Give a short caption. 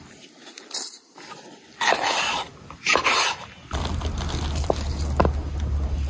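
Kitchen knife slicing tomato and red bell pepper on a wooden cutting board: crunchy cuts with sharp knocks each time the blade meets the board.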